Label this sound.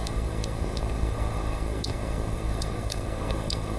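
handling noise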